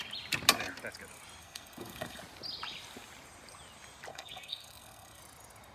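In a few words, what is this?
river ambience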